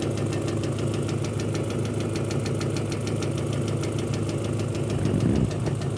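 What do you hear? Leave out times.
Honda H22A DOHC VTEC four-cylinder idling steadily with a rapid, even tapping. The owner traces the tap to a faulty detonation knock sensor, not to valve clearance.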